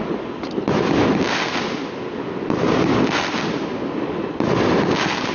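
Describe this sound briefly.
1.2-inch 138-shot fireworks cake firing in sequence.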